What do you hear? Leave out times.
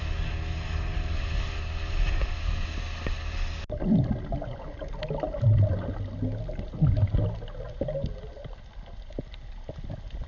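Motorboat engine running steadily as the boat moves over open water.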